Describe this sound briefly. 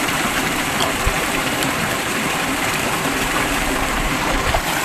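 A small stream running over rocks: a steady rush of water, with a few faint clicks scattered through it.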